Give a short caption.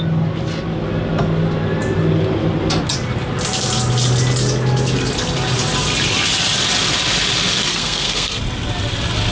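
Fuel pump nozzle pouring E85 into a five-gallon plastic jerry can.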